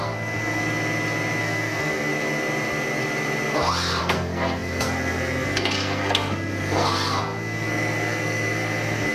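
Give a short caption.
CNC bar chamfering machine running, its chamfer head spinning as it cuts the ends of threaded bar.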